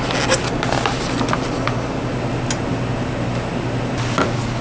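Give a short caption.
Scattered light clicks and knocks of food handling as a crepe is set into a paper holder.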